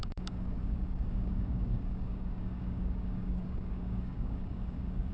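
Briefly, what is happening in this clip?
Mercedes-Benz W126 driving on the highway, heard from inside the cabin: a steady low engine hum over tyre and road rumble.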